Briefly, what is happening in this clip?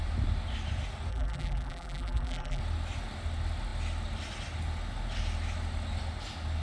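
Pacer diesel railcar running, a steady low engine drone with light irregular clicks and rattles over it.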